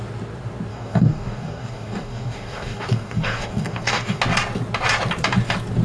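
One sharp click about a second in, then a quick run of scratching strokes from the second half on: a screwdriver bit scraped against drywall through the screw hole of a plastic shelf bracket to mark where the hole goes.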